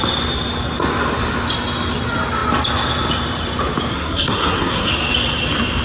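Tennis ball struck by rackets in a doubles rally: a string of sharp hits, the loudest about half a second in, with ball bounces and short high squeaks of shoes on the hard court between them.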